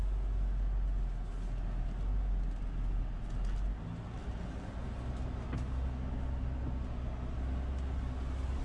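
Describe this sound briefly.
Mahindra Thar's engine running steadily, heard from inside the cabin while it drives over a rough dirt track, its pitch stepping up and down a few times with the throttle. A few light knocks come through now and then.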